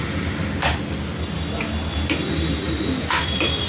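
Parotta dough being handled and rolled with an oiled wooden rolling pin on a slab: two sharp knocks about two and a half seconds apart with a few fainter taps, over a low steady hum.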